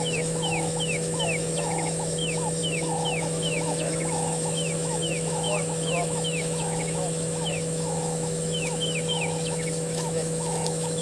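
Wild animal calls in the bush: short falling chirps repeated about two to three times a second, in runs with brief pauses, over a steady high-pitched drone.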